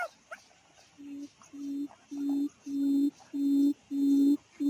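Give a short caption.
Quail calling.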